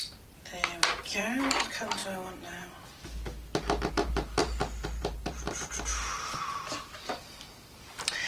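Coloured pencils clinking and rattling together as they are picked through in their set, a quick run of clicks for about three seconds in the middle, with some low muttering before it.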